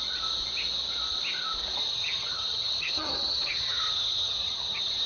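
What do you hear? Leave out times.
Jungle ambience: a steady high-pitched insect drone.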